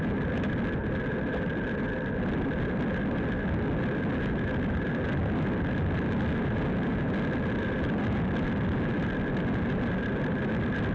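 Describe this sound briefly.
Steady rush of wind on the microphone and tyre roar from a road bike moving at race speed, with a steady high tone running through it.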